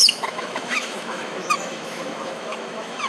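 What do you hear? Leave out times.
Infant macaque calling.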